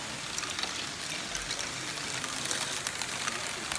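LEGO Great Ball Contraption modules running, many small plastic balls rattling along tracks and lifts: a steady clatter made of many small sharp clicks.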